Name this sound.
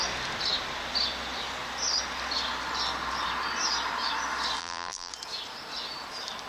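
birds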